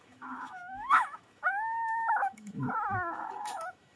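Puppy crying: about four high-pitched whimpering cries, one rising sharply about a second in and one held steady in the middle, as ticks are pulled from around its ear with tweezers and it hurts.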